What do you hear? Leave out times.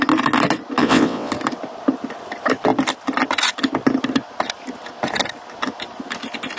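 Small metal hardware (bolts, steel washers and nuts) clinking and tapping in irregular bursts as it is handled and fitted by hand, with knocks of a black metal channel bracket being set down over the bolts.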